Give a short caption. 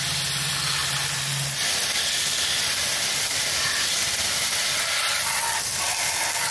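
Water from a garden hose spraying onto a lawn edger's engine and plastic deck, a steady hiss and splash.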